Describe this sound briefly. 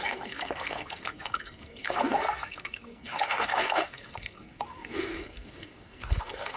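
Hands splashing and swishing in shallow pond water while washing cut fish: irregular splashes and trickles, some louder than others, with short quiet gaps between.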